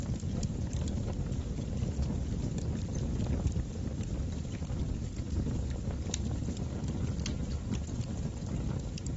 Soundscapes > Nature
Burning Bag of Pinecones
A recording of a bag of pinecones burning atop a wood fire in a brick fireplace. Equipment: Pair Omnidirectional Clippy EM272 Microphones.
Wind, Field-Recording, fire, Atmosphere, Leaves, Park, Ambient, pinecones